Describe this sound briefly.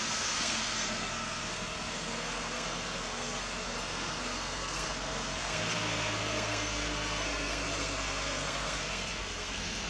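Diesel truck engine running, its pitch shifting a couple of times.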